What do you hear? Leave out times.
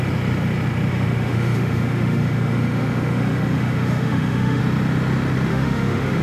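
KTM 390 Duke's single-cylinder engine running steadily while the bike is ridden along the road, heard from the rider's helmet.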